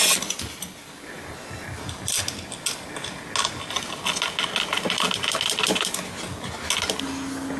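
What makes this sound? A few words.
cordless drill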